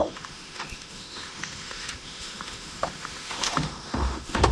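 Handling noises on a kayak: scattered light clicks and knocks, then a heavier cluster of knocks and low thumps near the end.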